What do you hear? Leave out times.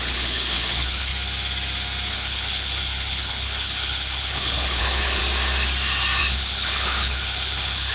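KMG belt grinder running with a forged 52100 high-carbon steel blade held against the belt: a steady grinding hiss over the motor's low hum, as the outline of the blade is ground to profile.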